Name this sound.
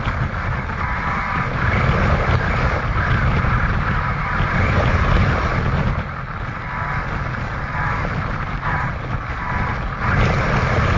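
RC car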